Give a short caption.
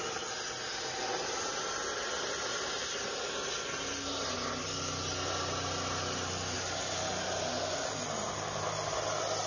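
Plasma torch on a Langmuir CrossFire Pro CNC table cutting stainless steel sheet: a steady, loud hiss of the arc and air jet.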